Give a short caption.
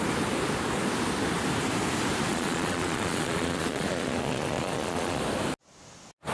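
Waterfall rushing over rocks close by.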